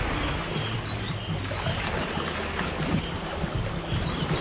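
Small songbirds chirping and singing in quick runs of short, falling notes over a steady rush of surf.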